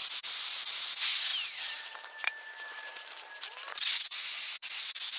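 Handheld wood router running with a high whine and hiss as it cuts a chamfer along a wooden tie beam. About a second in it is switched off and its pitch falls as it winds down to near silence. A couple of seconds later it starts again abruptly and runs on.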